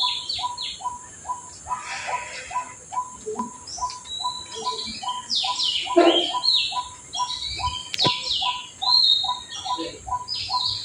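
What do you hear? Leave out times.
Several birds calling in the trees.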